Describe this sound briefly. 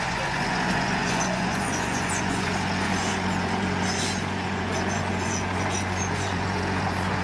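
Diesel engine of a small dump truck or bulldozer working on a fill site, running steadily with its speed shifting a few times, with scattered metal clanks and rattles.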